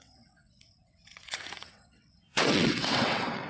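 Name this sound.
firecracker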